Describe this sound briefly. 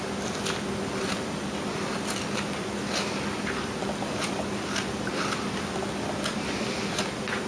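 Carving knife shaving small cuts off a wooden block to round it off: faint, irregular slicing and scraping with small clicks, over a steady low hum.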